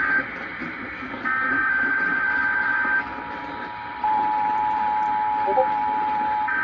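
Emergency Alert System test signals received on AM radio: the buzzy SAME data header bursts, three in a row, overlapped from about two and a half seconds in by the steady EAS attention tone, which becomes a two-tone chord for a couple of seconds, all over AM static hiss.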